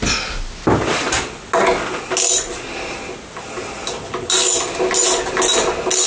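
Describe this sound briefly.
Hand ratchet wrench clicking in runs as lag bolts are driven to fasten a cast-iron vise to a wooden benchtop, with sharp knocks of metal tools and hardware in between.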